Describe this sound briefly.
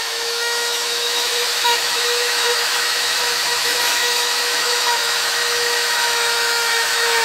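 Full-size router with a ball-bearing flush-trim bit running with a steady high whine as it trims overhanging formica laminate flush with the edge of a plywood panel.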